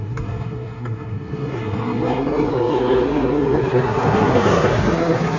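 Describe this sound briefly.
A field of dirt-track race cars running laps, engines revving up and down as they pass the grandstand.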